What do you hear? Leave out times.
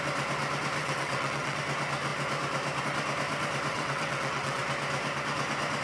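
A 2007 Honda Shadow Spirit's V-twin engine starts and settles into a steady idle with an even, rapid pulse.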